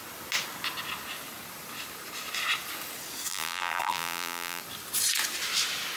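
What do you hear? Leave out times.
Paper sticker sheets being handled.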